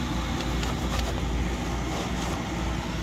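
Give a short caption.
Steady mechanical drone with a strong deep hum from the laser cutter's running equipment.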